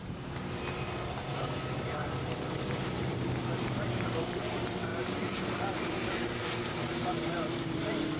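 Racing pickup truck's engine running steadily at moderate revs as it drives past, its note rising gently.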